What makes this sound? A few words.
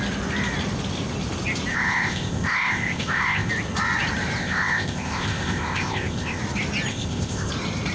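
bird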